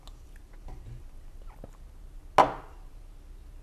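A person drinking from a small glass, with faint clicks of sipping and swallowing, then one short, loud exclamation about two and a half seconds in.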